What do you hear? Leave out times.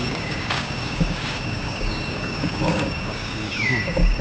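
Steady high-pitched insect drone holding two even tones, over scattered clicks and rustles in dry leaf litter.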